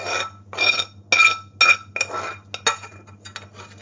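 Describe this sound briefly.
Metal ladle scraping and clinking against a metal frying pan while curry is spooned from it into a ceramic serving bowl.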